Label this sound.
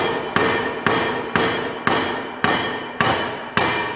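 hammer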